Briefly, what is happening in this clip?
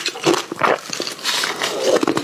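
Frozen ice blocks being bitten and chewed close to the microphone: a rapid, unbroken run of crisp crunches.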